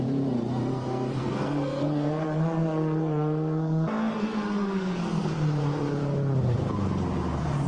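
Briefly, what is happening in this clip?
Lada 2105 rally car's four-cylinder engine revving hard, its pitch repeatedly climbing and dropping through gear changes and lifts as it takes the corners.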